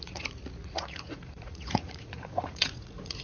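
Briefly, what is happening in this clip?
Close-miked eating sounds.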